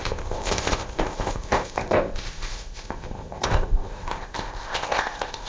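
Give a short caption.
A trading-card hobby box being torn open by hand.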